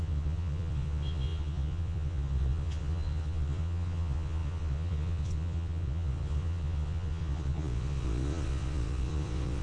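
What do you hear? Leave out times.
Motorcycle engines running at low speed, a steady low rumble, as a group of motorcycles rolls off a fuel station forecourt.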